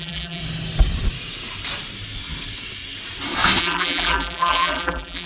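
Multi-ring gas burner burning with a steady hiss, with several louder noisy bursts between about three and five seconds in.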